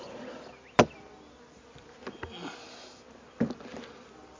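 Honey bees buzzing around a plastic nuc box as it is handled, with a few sharp knocks of the box, the loudest about a second in.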